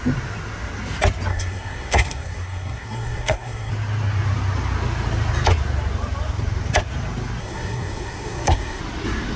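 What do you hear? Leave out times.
Heavy cleaver chopping fish on a wooden log chopping block.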